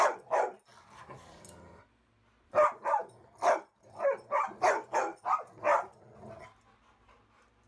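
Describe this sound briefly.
Dogs barking in play, among them a Rottweiler's high-toned play bark. A dense string of quick barks.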